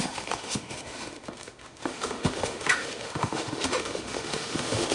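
Clear plastic packaging crinkling and crackling as it is handled, with a sharper click near the end.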